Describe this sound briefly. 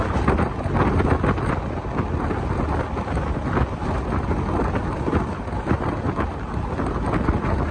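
Wind buffeting the microphone held out of a moving passenger coach's window, over the steady rumble and clatter of the train's wheels on the track.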